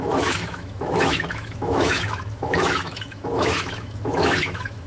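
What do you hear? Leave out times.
Mueller Energy 8 kg top-load washing machine agitating a small load of white clothes in water.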